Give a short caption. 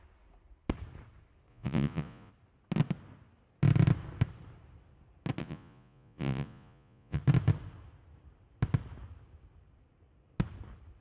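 Aerial firework shells bursting.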